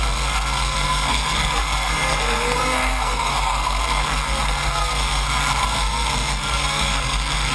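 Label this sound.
tractor engine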